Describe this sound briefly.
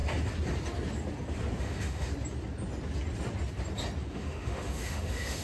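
Open-top hopper cars of a CPKC freight train rolling past close by. Their steel wheels keep up a steady low rumble and click over the rail joints.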